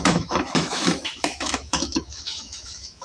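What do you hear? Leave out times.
Quick irregular clicks and light knocks of tools being handled on the TV's metal back chassis, as the multimeter and its test leads are set out for voltage checks.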